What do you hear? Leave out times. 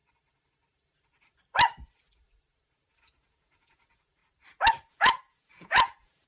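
Four short barks.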